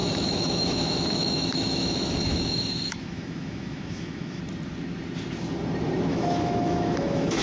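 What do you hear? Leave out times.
Inside a diesel railcar braking to a stop at a station: the low running rumble fades as it slows, with two spells of high, steady brake squeal.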